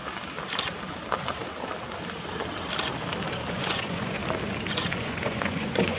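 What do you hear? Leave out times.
Loaded mountain bikes rolling past on a gravel road: tyres crunching on the gravel, with scattered sharp clicks as the bikes go by.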